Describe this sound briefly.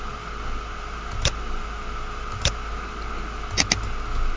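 Computer mouse button clicks: three single clicks spread out.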